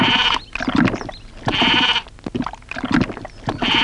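An animal bleating: three short bleats spaced about two seconds apart.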